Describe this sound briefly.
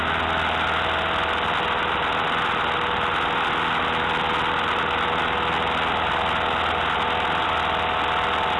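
Single piston engine of a Citabria tow plane, heard inside its cabin, running steadily at high power while pulling a glider on aerotow: a loud, unbroken drone.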